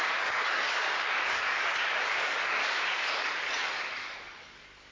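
Audience applause in a concert hall, a dense steady clapping that dies away over the last second or so.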